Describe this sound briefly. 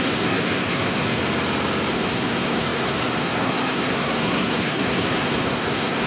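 The Cummins KTA19-G2 turbocharged inline-six diesel engine of a 400 kW standby generator set running steadily at constant governed speed.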